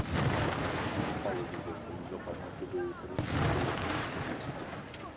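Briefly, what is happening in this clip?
Aerial firework shells bursting one after another, a dozen or more sharp bangs, some in quick pairs, each trailing off in a fading hiss as the stars burn out.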